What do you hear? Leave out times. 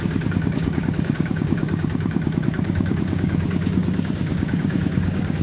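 Single-cylinder diesel engine of a two-wheel walking tractor running steadily while pulling a trailer.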